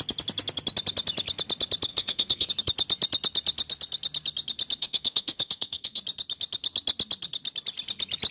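Lovebird 'ngekek': one long, fast chattering trill of even, high-pitched chirps at about ten a second, broken by a short silence near the end before it resumes.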